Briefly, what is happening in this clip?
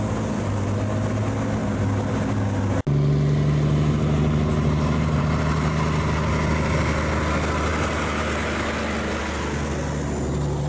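Diesel engine of a semi truck pulling a loaded lowboy trailer, running steadily as it comes up a dirt road.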